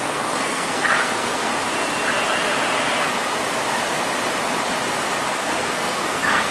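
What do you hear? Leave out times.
Steady rushing noise.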